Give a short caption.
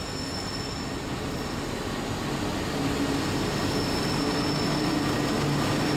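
An approaching freight train headed by three XRN-class diesel locomotives. A steady high-pitched squeal from the wheels on the rails comes in early and holds for much of the approach.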